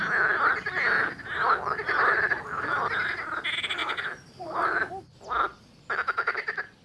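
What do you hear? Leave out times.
Green water frogs croaking in a chorus: short, pulsed calls repeated one after another with brief gaps.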